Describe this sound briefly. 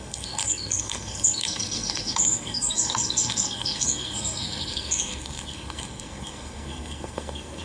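A young Australian kelpie gnawing and chewing on lamb spareribs: scattered crunches and clicks of teeth on meat and bone.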